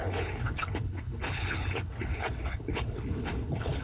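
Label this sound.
sandwich wrapper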